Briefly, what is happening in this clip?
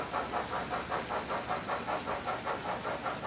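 Model steam locomotive sound of an HO-scale Trix H6 Mikado.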